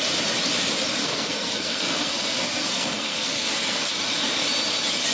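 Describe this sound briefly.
Standard combine harvester running, a steady mechanical drone that holds at an even level.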